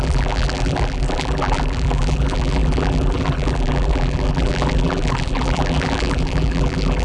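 Strong wind rumbling on the microphone of a mountain biker's action camera while the bike rolls down a rocky dirt singletrack, with scattered clicks and knocks from the tyres on stones and the bike rattling.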